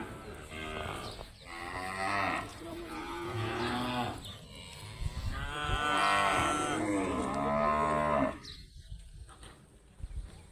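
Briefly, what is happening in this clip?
Cattle mooing, several drawn-out calls one after another.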